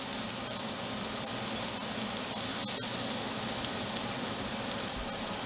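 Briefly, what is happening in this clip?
Pieces of beef steak sizzling on a hot Staub cast-iron grill pan.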